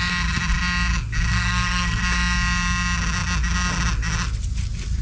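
Garrett Pro-Pointer II handheld pinpointer buzzing continuously in the dug hole, the alert that metal is close to its tip; the buzz breaks off briefly about a second in and again near the end.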